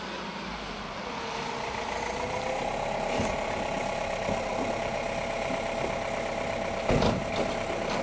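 Fire-service rescue van pulling up and its engine idling steadily, with a single sharp thud about seven seconds in as a door is slammed.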